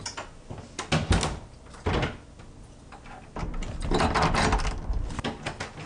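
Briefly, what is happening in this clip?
Door knob and latch being handled: scattered clicks, knocks and rattles.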